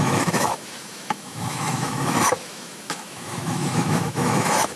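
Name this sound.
sharpening stone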